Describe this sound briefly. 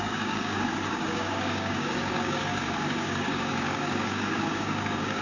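A crawler bulldozer's diesel engine running steadily while it works.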